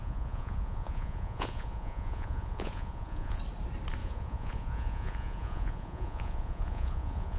cologne, stadtgarten, weg an spielplatz
stereofeldaufnahmen im september 07 - abends
project: klang raum garten/ sound in public spaces - in & outdoor nearfield recordings